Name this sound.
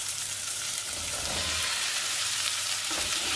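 chopping and frying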